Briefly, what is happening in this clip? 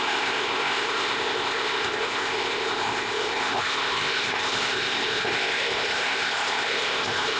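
Electric winch of an open cable lift running steadily as it lowers the cage slowly, a constant mechanical hum with a couple of steady tones and scattered light clicks.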